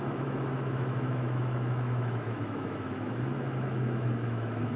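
Ford Fiesta ST's 1.6-litre turbocharged four-cylinder engine heard from inside the cabin while driving, over road and tyre noise. Its note falls over the first two seconds or so, then rises again a little past the middle.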